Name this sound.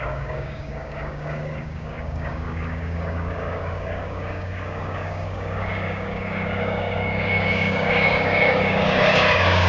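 propeller aircraft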